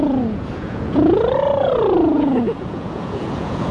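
A person's wordless voice: a short call falling in pitch, then a long call that rises and falls, with the steady wash of surf underneath.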